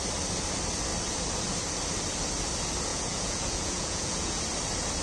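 Waterfall pouring into a rock pool: a steady, even rush of falling water that cuts off abruptly just before the end.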